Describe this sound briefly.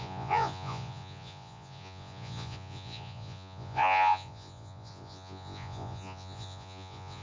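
Beagle pups barking on a scent trail while running a race, about six short, sharp barks at uneven intervals.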